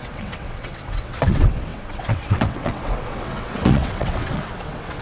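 Boat drifting at sea: steady wind and water noise around the hull, with a few sharp knocks, the loudest about four seconds in.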